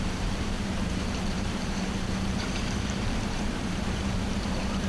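A boat's outboard motor running steadily at low speed, a constant hum, over a low rumble of wind and water noise.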